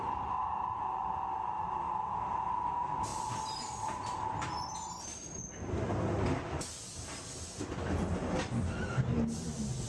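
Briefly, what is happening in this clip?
Ghost train car rumbling along its track through the dark ride, with the ride's effects sounding over it.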